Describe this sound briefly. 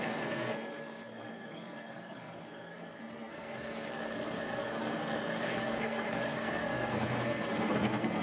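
Old belt-driven metal lathe running steadily with a constant hum while a cutting tool turns a metal tube.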